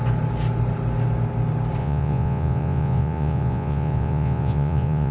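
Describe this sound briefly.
Steady low machine hum with several constant tones, unchanging throughout, with a few faint sharp ticks here and there.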